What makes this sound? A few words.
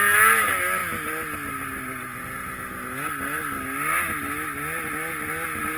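snowmobile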